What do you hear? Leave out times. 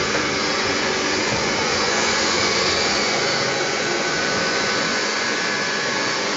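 Xiaomi Mi Robot Vacuum (first generation) running as it cleans the floor: the steady, even hiss of its suction fan, with a faint hum.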